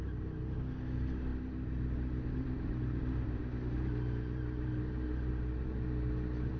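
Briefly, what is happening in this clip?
Motorcycle engine breathing through an aftermarket Akrapovic exhaust, riding at low speed. The note rises and eases as the throttle is opened and rolled off, over a steady low rumble.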